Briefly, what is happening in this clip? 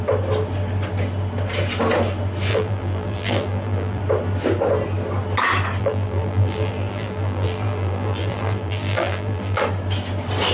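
A metal spatula tapping and scraping against a plastic cream tub and a cake turntable while whipped cream is spread and smoothed on a cake. It makes irregular clicks and knocks.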